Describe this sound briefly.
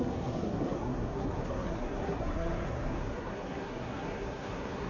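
Ocean surf breaking and washing on the beach: a steady rushing that swells and eases, with wind rumbling on the microphone.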